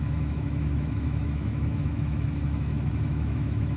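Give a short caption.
Truck engine running steadily while driving.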